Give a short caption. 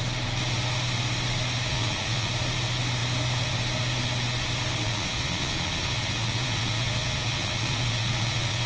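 Beriev Be-103 amphibian's twin piston engines and propellers running steadily in flight, with a low hum under heavy airflow rush on the outside-mounted camera. The landing gear is extended for the approach.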